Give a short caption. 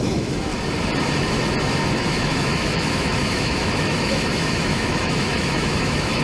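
Ethanol and liquid-oxygen rocket engine firing on a static test stand: a loud, steady roar that holds without a break, the sound of a sustained burn.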